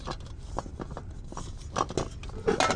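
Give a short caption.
Light metallic clicks and clinks of thin aluminium stove parts being handled as a gas burner is fitted into a Trangia 25 windshield base.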